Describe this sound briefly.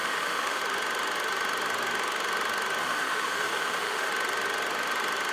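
Film projector running: a steady mechanical noise, a constant high hum over hiss.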